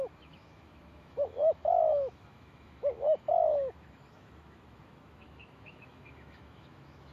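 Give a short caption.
Spotted dove cooing.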